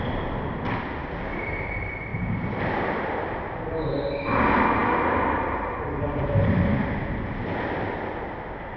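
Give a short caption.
Squash ball being hit with racquets and smacking off the court walls in a rally.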